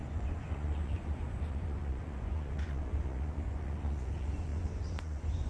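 Outdoor ambience dominated by a steady low rumble, with a few faint short high chirps and a couple of light clicks on top.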